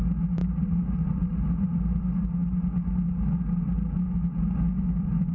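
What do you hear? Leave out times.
Steady wind rush and tyre rumble picked up by a bicycle-mounted action camera riding at about 34 km/h on smooth circuit asphalt, heaviest low down.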